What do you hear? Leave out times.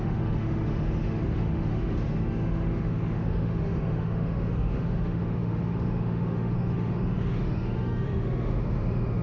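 Hino AK1J bus engine running steadily at road speed, with tyre and road noise, heard from inside the cabin.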